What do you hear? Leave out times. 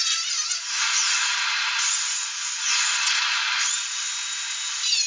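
Power tool cutting into a car body's rusted sheet metal, a high-pitched whine that keeps rising and falling as the tool bites and eases off.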